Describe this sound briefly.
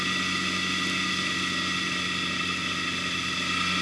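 Vehicle engine running at a steady cruising speed.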